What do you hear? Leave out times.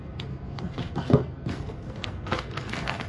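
Packaging being handled.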